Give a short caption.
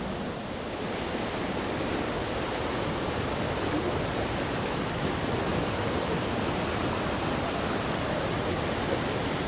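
Waterfall: a steady, even rush of falling water that keeps up without a break.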